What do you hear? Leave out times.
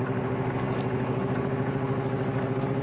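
Snowmobile engine running at a steady speed on the move, a constant drone that holds one pitch throughout.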